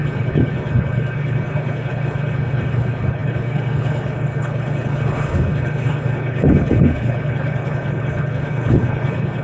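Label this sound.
hum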